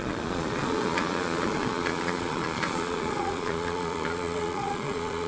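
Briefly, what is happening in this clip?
JCB backhoe loader's diesel engine working as the front bucket pushes soil.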